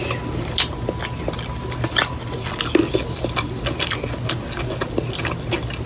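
Close-up mouth sounds of someone chewing seafood: quiet, irregular wet smacks and clicks, the sharpest a little under half a second in.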